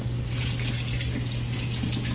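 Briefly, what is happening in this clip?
Kitchen faucet running in a steady stream into a stainless steel sink, the water splashing over a person's mouth and face as he drinks straight from the tap.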